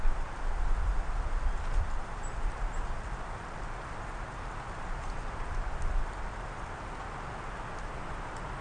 Light snowfall adds to the pile already on the ground. Snowflakes and birds, followed by moving supplies between two vehicles and shovelling a path. Stereo mic (Audio-Technica, AT-822), recorded via Sony MD (MZ-NF810, pre-amp) and Tascam DR-60DmkII.